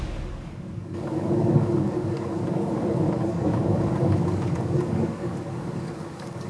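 Rolling thunder rumbling over steady rain: the rumble swells about half a second in and slowly dies away.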